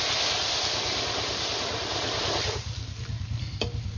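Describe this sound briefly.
Purple yam pieces frying and sizzling in an iron kadai, stirred with a metal ladle that scrapes and knocks against the pan a few times.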